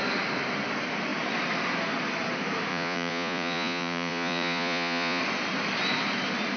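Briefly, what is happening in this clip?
Small electric motor and propeller of a 150 g depron Yak-54 indoor aerobatic model plane buzzing in flight, its pitch wavering with the throttle.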